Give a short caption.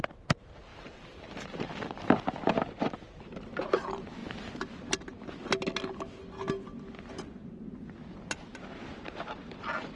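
Camping stove being set up by hand.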